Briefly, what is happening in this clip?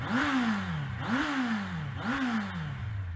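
1992 Suzuki GSX-R750's inline-four engine idling through an aftermarket slip-on muffler.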